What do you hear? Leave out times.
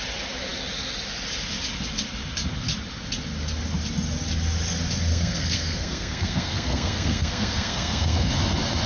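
Tram running on the rails.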